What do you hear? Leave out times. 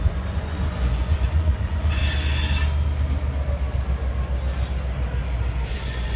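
Freight cars rolling past on curved track, with wheels squealing in gliding tones and a few short sharp clanks and hisses.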